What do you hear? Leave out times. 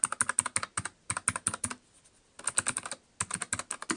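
Typing on a NuPhy Air75 low-profile mechanical keyboard with clicky Gateron blue switches: quick runs of sharp keystroke clicks with short pauses between them.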